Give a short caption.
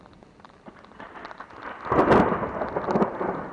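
Thunder: a low rumble builds.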